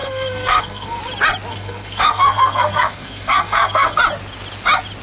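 Geese honking, short calls repeated in quick runs of two to five.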